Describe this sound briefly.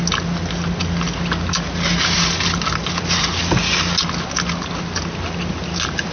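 Close-up mouth sounds of a person chewing a fish sub and fries with lips smacking. There are wet clicks every so often.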